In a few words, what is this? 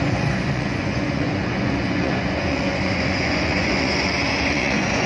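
traffic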